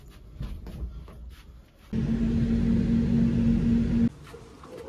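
Elevator running: a steady electric hum over a low rumble, starting abruptly about two seconds in and cutting off about two seconds later. Faint handling clicks come before it.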